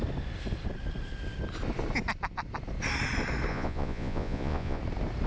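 Wind buffeting the helmet microphone over the steady running and road noise of a Kawasaki Z900 inline-four motorcycle underway, with a quick run of clicks about two seconds in.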